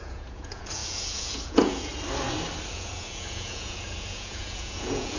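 Water running from a pull-down sink faucet onto the moss and soil of a potted plant: a steady hiss that starts about a second in. A brief knock just under two seconds in.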